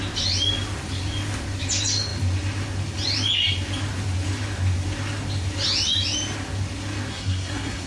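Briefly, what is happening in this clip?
Pet budgerigars chirping again and again in short rising calls. Under them.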